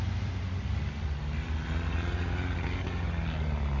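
UAZ-469 off-road jeep's engine running under load, its pitch rising for a couple of seconds as it revs, then dropping near the end.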